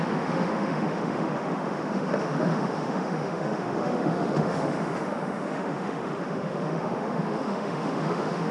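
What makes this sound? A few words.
sea waves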